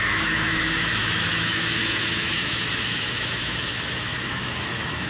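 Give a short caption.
Traffic driving through a flooded road: a steady hiss of water spray over low vehicle engine hum.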